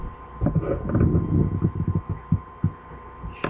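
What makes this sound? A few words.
hum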